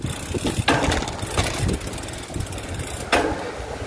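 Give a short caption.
Bicycle riding noise: wind on the microphone and tyres rolling on pavement.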